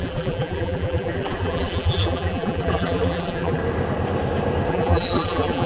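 Class M6 diesel-electric locomotive running with its dynamic brake applied as it approaches: a steady drone with a low hum, growing slowly louder, with a brief faint high tone near the end.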